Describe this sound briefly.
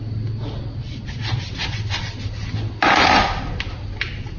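Hands peeling a pomelo and handling plastic food containers: scattered rustles, tearing of the thick peel and light clicks and taps.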